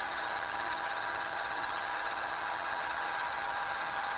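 Southwestern Industries Trak K3 CNC vertical mill running under program, its end mill cutting a circular pocket in a metal block as the CNC-driven X and Y axes move the table outward from the centre. A steady, even machine sound with several constant tones.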